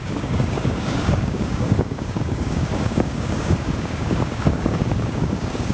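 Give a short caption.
Strong gusting wind buffeting the microphone, with the rush of choppy lake waves breaking on the shore.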